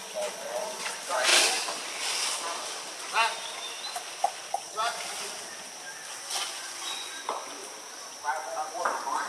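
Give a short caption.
Indistinct voices of people talking in the background, with scattered short clicks and rustles.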